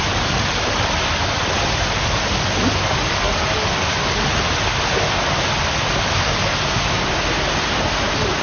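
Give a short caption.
Water rushing steadily down a water slide flume beneath an inflatable raft.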